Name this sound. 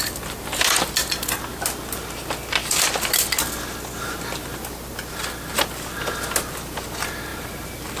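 loppers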